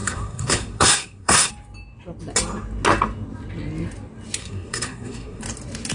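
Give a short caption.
Eggs being cracked on a stainless steel mixing bowl with a metal spoon in it: a series of sharp knocks and clinks of shell and spoon against the metal bowl.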